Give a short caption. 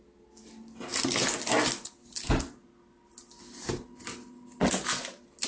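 Groceries being handled and set down on a wooden table: knocks of a milk carton and packets against the wood, with crinkling of plastic and foil chocolate wrappers. A faint steady hum runs underneath.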